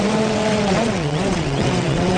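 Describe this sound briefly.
Quadcopter drone's propellers and motors buzzing steadily, the pitch wavering up and down as the motors change speed while the drone descends.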